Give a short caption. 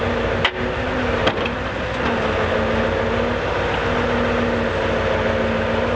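Scania R650's V8 diesel running steadily to power the timber crane's hydraulics, a constant hum whose pitch wavers slightly as the crane works.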